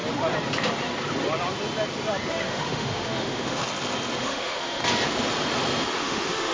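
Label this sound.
excavator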